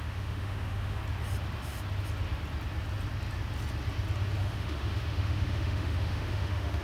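Low, steady rumble of a Norfolk Southern freight train's diesel locomotives approaching while still far off, growing slightly louder.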